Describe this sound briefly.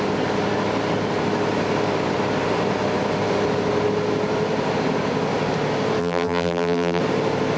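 Drivetrain of a 2011 Gillig Advantage low-floor bus, a Cummins ISL9 diesel with an Allison B400R automatic transmission, heard from inside the cabin while the bus is driving: a steady drone with several whining tones that drift slightly up and down in pitch.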